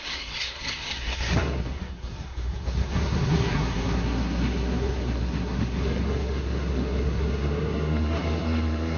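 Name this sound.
car engine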